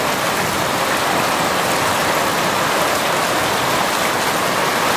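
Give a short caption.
Heavy rain falling steadily, an even hiss of drops hitting the ground, plants and a parked car.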